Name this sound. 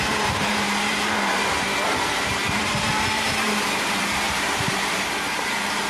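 motor hum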